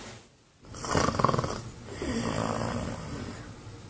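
Elderly woman snoring in her sleep: a short, rattling snore about a second in, then a longer, softer one.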